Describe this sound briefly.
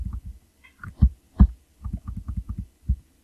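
Runs of rapid, dull clicking from working a laptop's controls, carried through the machine to its microphone while the presentation is stepped back slide by slide.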